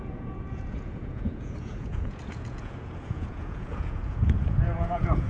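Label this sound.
shouting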